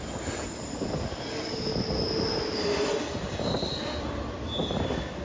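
A rumbling, crackling noise with high squealing tones over it, several in turn, each held for about a second at a different pitch.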